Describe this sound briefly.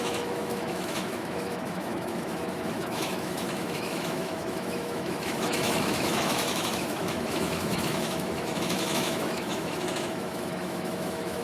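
A 2010 Scania K280 city bus running along the road, heard from inside the passenger saloon.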